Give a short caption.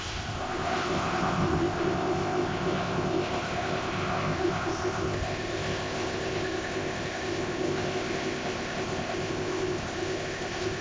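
Machinery running steadily.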